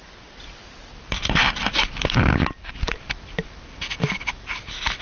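Handling noise from fingers on the camera: a sudden cluster of loud clicks, scrapes and rubbing about a second in, then lighter scattered taps.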